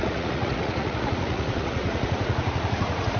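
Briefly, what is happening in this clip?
Floodwater rushing over a road in a fast, churning torrent.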